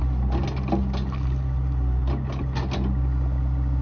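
Doosan DX85R-3 mini excavator's Yanmar diesel engine running steadily under digging load while its bucket scrapes and scoops broken concrete and rock, with scattered clacks and knocks of rubble. A higher whine comes in twice as the arm works.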